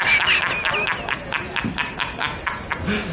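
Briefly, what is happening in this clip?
A man laughing hard.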